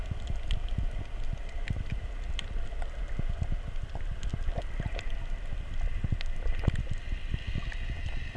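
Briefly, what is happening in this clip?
Underwater sound picked up by a GoPro inside its waterproof housing: a muffled, uneven low rumble of water moving against the case, with scattered faint clicks and a thin steady hum higher up.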